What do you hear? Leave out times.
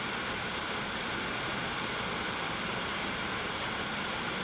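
Steady road and wind noise from inside a moving car, a loud even rush.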